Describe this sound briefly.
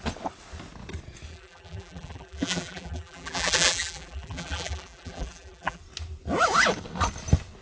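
Things being handled and put away inside the small van: scrapes, rustles and knocks.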